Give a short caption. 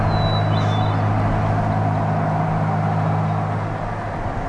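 Steady low hum of a motor vehicle's engine.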